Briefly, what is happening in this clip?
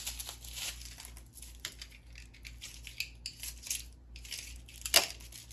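Wrapping being torn and crinkled by hand as candles are unpacked.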